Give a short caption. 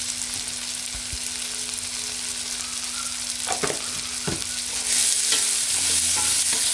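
Vegetables sizzling as they stir-fry in a wok, with a metal ladle scraping and clinking against the pan in short irregular strokes.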